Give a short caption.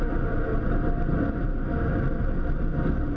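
Cub Cadet LTX1050 lawn tractor engine running steadily under load while plowing snow.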